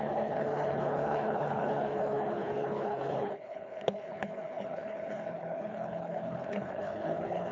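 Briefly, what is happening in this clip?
Small outboard motor driving a dinghy at speed, with a steady drone.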